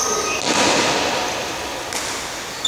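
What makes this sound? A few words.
badminton racket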